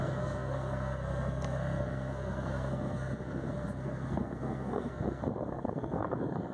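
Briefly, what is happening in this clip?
A steady low engine drone that holds one pitch throughout.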